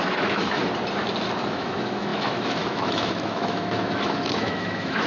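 Caterpillar 315C excavator with a demolition claw, its engine running steadily while it tears into a building. Over the engine come the cracking and crashing of breaking wood and falling debris, in clusters in the first second and again about five seconds in.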